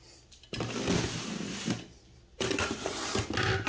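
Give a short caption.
Handling noise: rustling with a few light knocks and clicks as the phone and trumpets are moved about on a table.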